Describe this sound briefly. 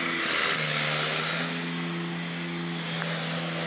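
An engine running steadily nearby with a constant low hum, over a steady outdoor hiss.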